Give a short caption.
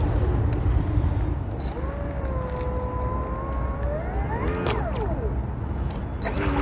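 Traxxas Disruptor RC boat's electric drive giving a squeaky, trolleybus-like whine, which is normal for it, as it is run at low throttle in the shallows. The pitch glides up and holds.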